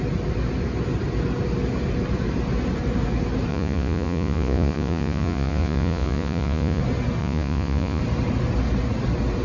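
Steady low mechanical rumble with a faint hum, unchanging throughout, like machinery or a large fan running in the background.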